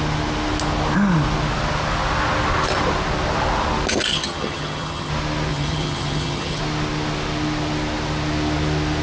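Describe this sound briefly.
Scattered metallic clicks and knocks of hand tools against a motorcycle carburetor bank over a steady hum.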